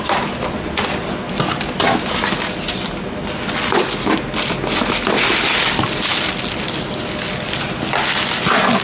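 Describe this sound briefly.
Packaging being handled: plastic wrap crinkling, paper and cardboard rustling, and small knocks as hands dig through a cardboard shipping box and set its contents down.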